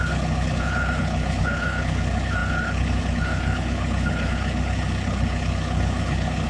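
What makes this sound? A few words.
backhoe loader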